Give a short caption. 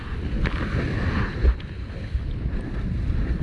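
Seawater splashing and rushing close to the microphone as a surfer paddles with his hands into a small wave and rides the breaking whitewater, with wind buffeting the microphone.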